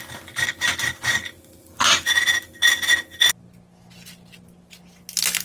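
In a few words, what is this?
food preparation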